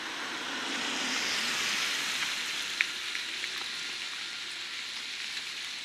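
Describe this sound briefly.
Small car passing on a wet road.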